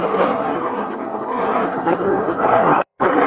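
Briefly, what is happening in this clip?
Wind buffeting the microphone of a camera on a moving bicycle: a rushing noise that swells and falls in gusts.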